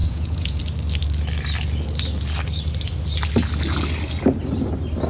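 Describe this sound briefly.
Water from a garden hose spray nozzle splashing into shallow muddy water inside a fibreglass boat hull.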